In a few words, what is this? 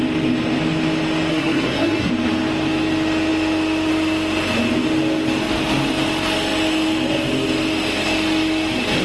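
motor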